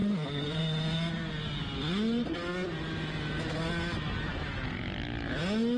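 KTM SX 125 single-cylinder two-stroke motocross bike running hard on the throttle, its engine note holding steady and then climbing sharply twice, about one and a half seconds in and near the end, with wind rushing over the microphone.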